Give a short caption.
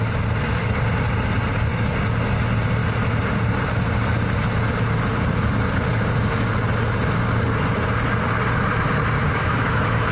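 John Deere 9870 STS combine harvesting soybeans, its diesel engine and threshing machinery running with a steady low hum.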